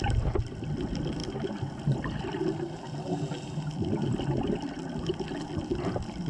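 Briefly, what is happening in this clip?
Scuba diver breathing through a regulator, heard underwater.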